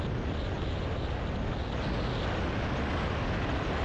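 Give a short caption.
Dual-sport motorcycle riding at a steady cruising pace on a gravel road: the engine runs evenly, mixed with wind noise on the microphone.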